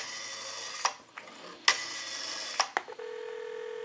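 Rotary dial of a Northern Electric Galion desk telephone spinning back twice after digits are dialed, each return taking about a second. About three seconds in, a steady ringback tone from the off-hook handset begins: the dialed call is ringing through.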